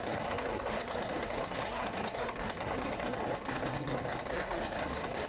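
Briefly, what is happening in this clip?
Scania K113CL bus's 11-litre DSC11 diesel engine running steadily with a hoarse, rough note, not revved.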